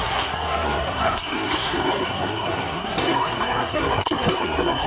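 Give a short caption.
Several people talking indistinctly over a steady low rumble, with no clear words.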